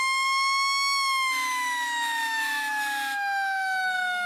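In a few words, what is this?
fire truck siren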